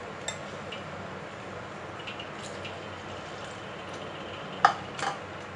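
Wire whisk stirring a wet wheat-flour batter in a bowl, with a few clinks of the whisk against the bowl, the two loudest close together about four and a half seconds in.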